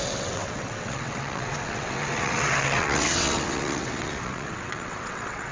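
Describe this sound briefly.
Vehicle running along a road, heard from on board.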